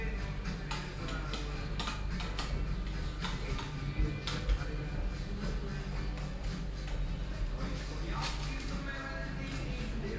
cologne, south, severinsstr, capuccino zubereitung
soundmap koeln/ nrw
capuccino zubereitung beim feinkost italiener auf der severinsstr